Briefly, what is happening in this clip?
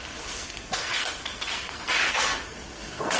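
Irregular rustling and scuffing handling noises, about four short bursts, from a person moving close to the microphone in a camouflage jacket.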